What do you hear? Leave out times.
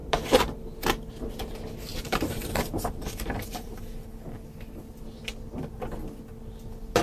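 A few clicks and rustles as a sheet of paper is handled at a printer's manual feed tray.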